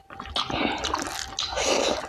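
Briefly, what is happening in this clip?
Close-miked wet chewing and biting of fatty mutton curry and finger-millet dhido eaten by hand, with crunchy bites of raw green chilli; several louder bites stand out. A faint steady tone runs underneath.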